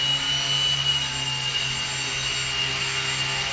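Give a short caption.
Electric motors and propellers of a small home-built MultiWii multirotor hovering low: a steady high whine over a buzzing hum, swelling slightly in pitch and loudness now and then as the flight controller holds it in place.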